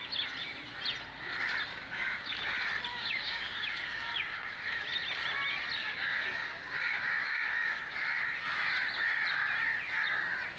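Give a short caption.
Many birds calling and chattering at once, as from a large flock, in a dense, continuous din of short overlapping calls.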